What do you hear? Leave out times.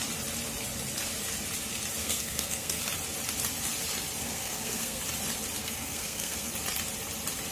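Vegetables and scrambled egg sizzling in oil in a non-stick frying pan over a gas flame, a steady frying hiss as they are stir-fried with a wooden spatula. A few sharp knocks of spatula and pan.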